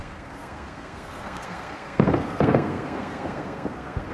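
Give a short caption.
Aerial firework shells bursting.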